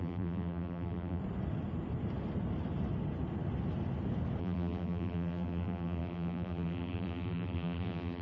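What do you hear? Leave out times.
Steady road and engine noise heard from inside a moving vehicle, a continuous even rumble with a couple of brief clicks.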